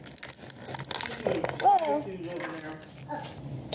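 Thin clear plastic packaging crinkling and crackling as it is squeezed and flexed to pop a miniature toy out, a quick run of small clicks over the first second and a half, with a few more after.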